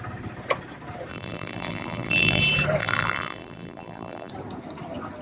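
Fish deep-frying in a wok of hot oil, sizzling steadily. A brief high-pitched tone comes in about two seconds in and lasts about half a second.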